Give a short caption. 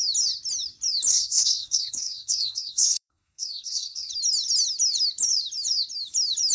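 A crowd of caged white-eyes (pleci) chirping and trilling all at once in a dense, high-pitched chorus with frequent small clicks. This is the massed 'ombyokan' chorus that keepers play to prompt pleci to sing.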